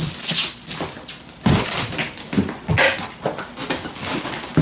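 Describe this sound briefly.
Irregular crinkling of plastic wrap and rustling, scraping and knocking of a large cardboard wardrobe box as it is tilted, turned and wrapped by hand.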